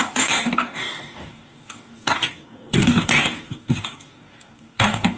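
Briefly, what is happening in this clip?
Scattered knocks and clatter as the blender jug is set on its motor base.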